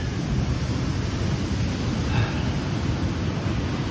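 Steady rushing noise of surf on the beach mixed with wind buffeting the microphone.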